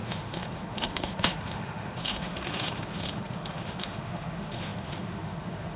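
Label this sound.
plastic wrap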